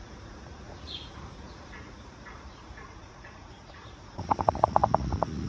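Outdoor ambience with faint bird chirps. About four seconds in, a steady high insect trill starts along with a louder low noise, and a quick run of about nine sharp pulses, the loudest sound, follows at once.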